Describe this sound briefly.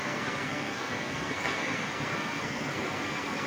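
Hot steel rolling mill running, with a red-hot bar passing through the roll stands: a steady, dense mechanical noise from the mill's rolls and drives.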